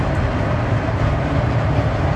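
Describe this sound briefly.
A steady low rumble with an even hiss over it, unchanging throughout, like constant machine or ventilation noise in the room.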